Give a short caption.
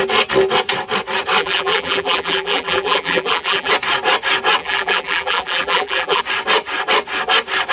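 Hand saw cutting wood in fast, even back-and-forth strokes.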